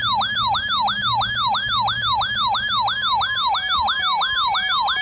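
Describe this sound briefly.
Weather alert radio sounding its siren-like alarm for a NOAA Weather Radio Required Weekly Test.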